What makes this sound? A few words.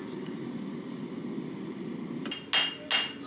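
hammer on anvil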